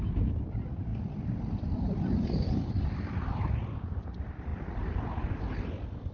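Steady low rumble of wind buffeting the microphone, mixed with city street and traffic noise.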